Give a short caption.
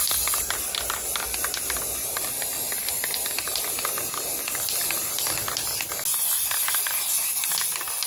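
Aerosol spray-paint can hissing in long steady bursts, with a few short breaks between them.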